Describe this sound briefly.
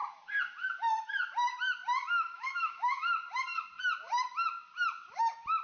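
Gibbons singing: a run of rising whoops that speed up.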